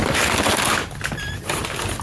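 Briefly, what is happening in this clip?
Brown packing paper crinkling and rustling as a plastic car bumper and its grille parts are handled on it.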